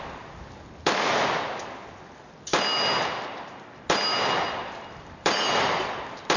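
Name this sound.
pistol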